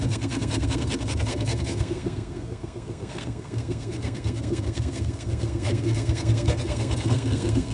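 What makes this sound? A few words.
paintbrush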